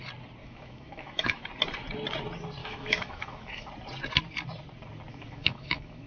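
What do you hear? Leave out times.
Bicycle ridden over a rough, rutted dirt road, rattling and knocking as it jolts over bumps and gravel.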